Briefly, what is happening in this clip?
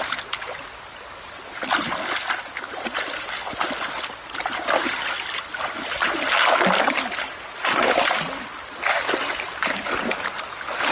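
Bare feet wading through shallow river water, with irregular splashes and sloshes at each step.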